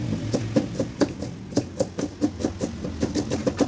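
Knife chopping cabbage on a steel plate: quick, even chops, about four a second, each with a light knock as the blade meets the metal. A low steady hum sits underneath.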